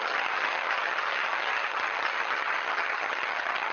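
Audience applauding, a dense, steady clapping that is loud throughout.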